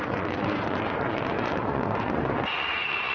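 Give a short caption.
F-22 Raptor jet noise overhead: a loud, dense rush.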